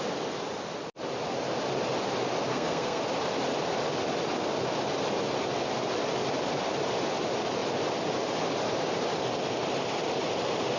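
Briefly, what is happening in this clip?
Fast river water rushing, a steady loud rush with no let-up, broken by three brief drop-outs where the recording cuts.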